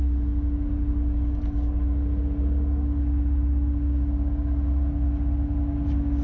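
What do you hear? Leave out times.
Fishing boat's diesel engine running with a steady low rumble.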